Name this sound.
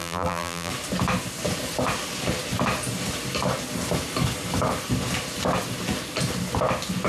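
stirring pot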